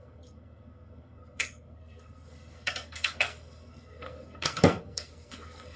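Scattered clicks and clinks of grooming tools being handled, with a cluster about three seconds in and a louder knock a little before five seconds, over a low steady hum.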